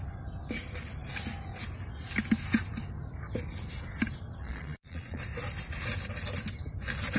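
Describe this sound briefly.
Palmyra palm sprouts knocking and clattering as they are packed one by one into a clay pot: scattered short wooden clicks over a steady low outdoor rumble.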